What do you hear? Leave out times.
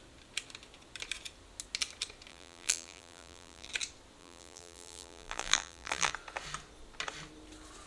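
Light, irregular clicks and taps from the mechanism of a Singer 403A sewing machine as its hand wheel is turned slowly by hand to work the stiff zigzag needle bar.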